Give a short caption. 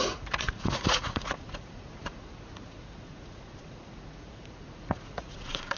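Handling noise of a camera and clothing.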